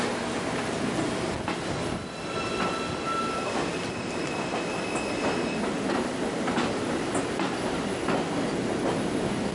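R142 subway train rolling slowly into a terminal station, with a steady rumble of wheels on rail. A high steady squeal sounds for a few seconds in the middle, and the wheels click over rail joints at a regular beat in the second half.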